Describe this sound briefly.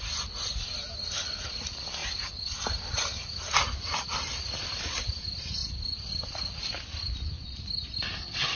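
Hands rubbing and working a spice paste into a whole raw lamb.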